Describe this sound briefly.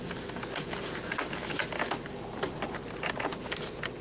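Small scattered clicks and rustles as gloved fingers push a charging plug and its wires back into the plastic hull of an RC model tank.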